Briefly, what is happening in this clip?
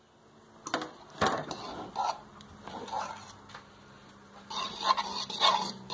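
Spoon and cutlery clinking and scraping against a pot and plates as food is served out.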